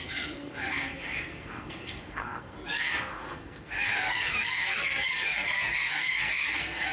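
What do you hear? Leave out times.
A flock of parrots in an aviary screeching and squawking, many harsh calls overlapping.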